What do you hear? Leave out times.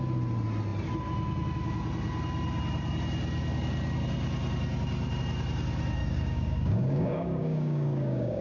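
2006 Jeep Grand Cherokee SRT8's 6.1-litre Hemi V8, through its Corsa dual exhaust, starting up with a brief flare, settling into a steady idle.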